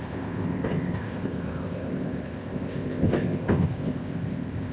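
Inside a BKM 60102 tram: steady low hum and rumble of the tram, with one sharp clack a little past three seconds in.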